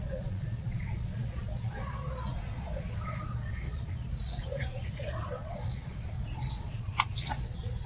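A bird's short high chirps, four of them about two seconds apart, with a single sharp click between the last two, over a steady low rumble.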